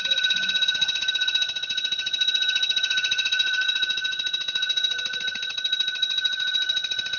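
Homemade electric calling bell: a small DC motor rapidly strikes a bicycle bell dome, giving a fast, continuous metallic trill. It starts suddenly, runs for about eight and a half seconds, then cuts off and the bell's tone fades.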